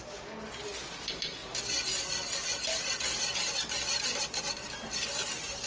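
Wire balloon whisk stirring and scraping around a copper sauté pan, beating butter into a hot chocolate and sherry sauce to thicken it, with a couple of sharp knocks about one and a half seconds in.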